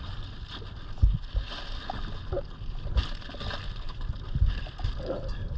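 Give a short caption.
Water sloshing around a drifting jet ski, with the rustle of an insulated fish bag and its ice as fish are packed into it. Irregular low thumps from wind buffeting the microphone run through it.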